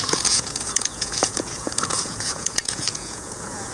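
Shiba Inu gnawing on a sika deer bone: irregular sharp clicks and cracks of teeth biting and scraping on the bone, with a few louder cracks a little before three seconds in.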